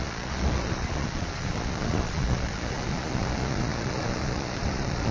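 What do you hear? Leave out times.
Steady roar of a waterfall pouring into a narrow rock gorge, with wind and spray buffeting the action camera's microphone.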